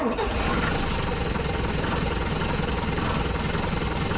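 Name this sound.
diesel engine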